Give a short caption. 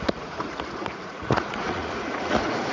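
Choppy lake water splashing and lapping around a sea kayak as it is paddled, with wind buffeting the microphone and a few sharp knocks.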